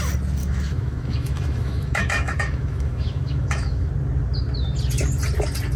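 Small clicks and knocks from a plastic water bottle and camp cookware being handled, the loudest a short ringing clink about two seconds in, over a steady low rumble.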